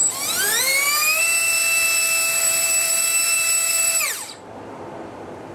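RCX RS1407-3400KV brushless motor spinning an HQ 3030x4 four-blade propeller on 4S, run up to full throttle: a high-pitched whine starts abruptly, climbs in pitch over about a second and holds steady. It then drops away and stops about four seconds in.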